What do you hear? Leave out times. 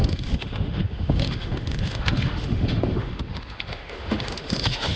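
Wind buffeting the microphone over open water, a heavy uneven rumble, with water splashing and scattered short clicks and knocks.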